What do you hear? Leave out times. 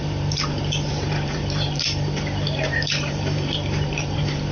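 Close-miked chewing and mouth sounds of a person eating soft stewed cabbage with potatoes.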